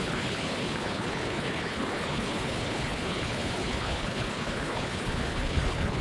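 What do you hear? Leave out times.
Big storm waves on Lake Superior breaking continuously on the shore, a steady dense wash of surf.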